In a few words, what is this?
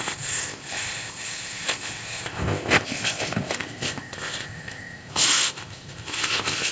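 paper rustling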